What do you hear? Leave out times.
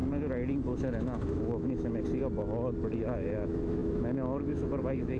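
Honda CBR650F's inline-four engine running on the move at steady cruising revs. Its pitch slowly rises and falls with the throttle, with a few short dips that mark gear changes.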